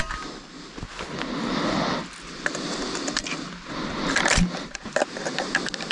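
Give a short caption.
1920-made Winchester Model 1897 12-gauge trench shotgun being handled: scattered metallic clicks and clacks as shells are loaded and the slide action is worked.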